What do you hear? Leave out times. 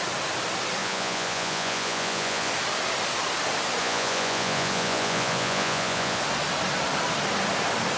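Steady rush of water splashing in a large fountain.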